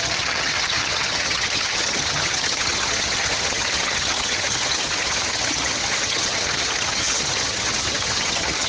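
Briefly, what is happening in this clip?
Steady rain falling on paved ground and plants: an even hiss with scattered small drop ticks.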